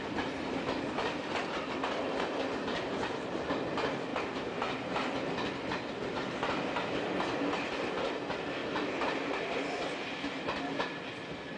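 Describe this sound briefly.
Passenger coaches of a steam-hauled train rolling past, their wheels clattering in a rapid run of clicks over the rail joints.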